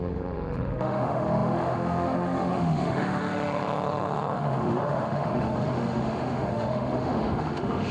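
Suzuki Katana 600 sport motorcycle's engine running at high revs, its pitch climbing as the bike accelerates away.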